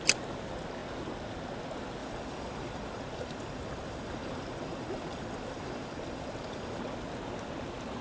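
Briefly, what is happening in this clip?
Small mountain stream flowing steadily.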